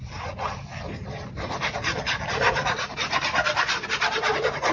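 Tip of a squeeze bottle of liquid glue scratching and rubbing across the back of a piece of patterned paper as glue is spread on it. It goes in rapid short strokes, faint at first and louder from about two seconds in.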